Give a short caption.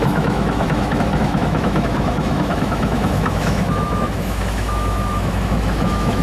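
Komatsu D61EX bulldozer's diesel engine running steadily under load, with clanking throughout.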